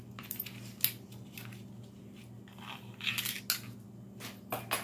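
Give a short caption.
Small metallic clicks, taps and scrapes of a pistol's slide, barrel and recoil spring being handled and fitted together.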